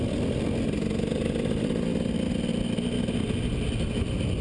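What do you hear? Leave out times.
KTM 250 SX two-stroke single-cylinder dirt bike engine running under way, its pitch rising and falling in steps as the throttle and gears change, with wind rushing over the microphone.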